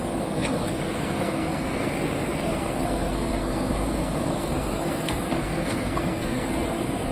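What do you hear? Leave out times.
JCB 3DX backhoe loader's diesel engine running steadily while its backhoe digs through landslide mud.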